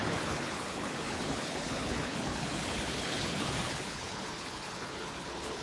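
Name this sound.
rain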